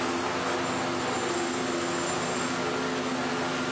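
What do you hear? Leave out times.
Corrugated cardboard production line running: a steady machinery drone from the line's motors, rollers and belts, with several constant low hums under a wide noise.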